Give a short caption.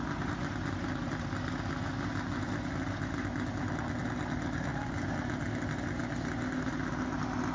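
Vintage racing car engines running steadily at low revs.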